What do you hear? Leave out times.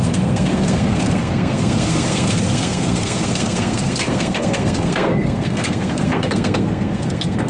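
Tornado wind and rain battering a vehicle, heard from inside it.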